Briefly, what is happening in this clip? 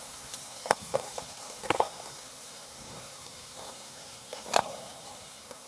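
Slow footsteps in dry leaves and grass: a few irregular crunches and twig snaps over a faint hiss.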